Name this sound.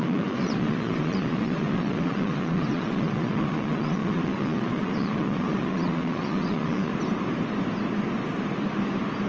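wind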